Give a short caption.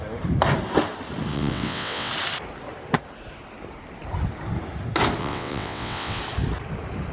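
Wind rushing over the microphone above the sound of the sea surf, with two louder hissing stretches and two sharp clicks.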